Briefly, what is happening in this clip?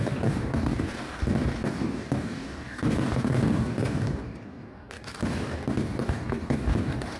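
Aerial fireworks going off in rapid barrages of bangs and crackling.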